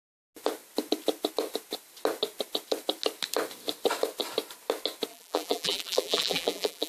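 A rapid, uneven run of sharp, hollow percussive taps, several a second, starting about half a second in.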